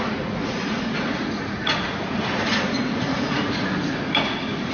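Metal gym weights clinking: two sharp, ringing clanks, one about two seconds in and a louder one near the end, over a steady background hum.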